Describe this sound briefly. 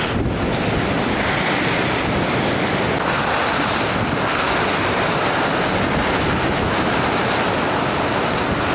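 Ocean surf breaking and washing in, with wind buffeting the microphone.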